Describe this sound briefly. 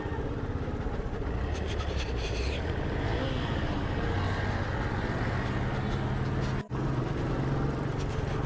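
Motorcycle being ridden.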